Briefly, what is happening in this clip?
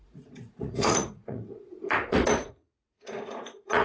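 Metal tool parts being handled during disassembly: scattered knocks and clunks, and two long runs of even, rapid metallic clicking.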